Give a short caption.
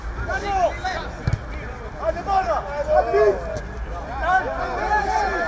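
Footballers shouting and calling to one another across an outdoor pitch during play, raised voices coming in short overlapping calls.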